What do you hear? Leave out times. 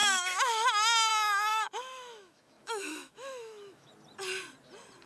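A woman wailing in the pain of labour.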